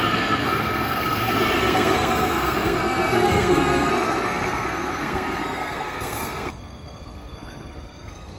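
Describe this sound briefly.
SBB double-deck S-Bahn train running along an underground platform, its wheels rumbling and squealing.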